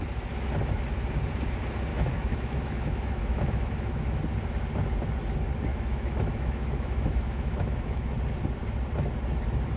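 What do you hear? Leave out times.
Severe thunderstorm heard from inside a car: heavy rain beating on the windshield and roof over a deep rumble.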